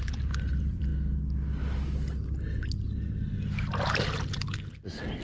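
Water splashing at the shore's edge as a catfish is lowered into the shallows and let go, with a louder splash about three and a half seconds in. A steady low hum runs underneath.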